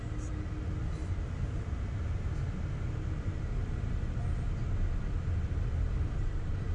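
Steady low rumble of a car driving at low speed, with road and engine noise heard from inside the cabin.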